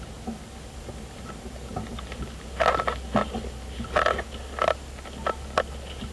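Car driving, heard from inside the cabin: a steady low road and engine rumble, with a run of sharp irregular knocks and rattles about halfway through that last around three seconds.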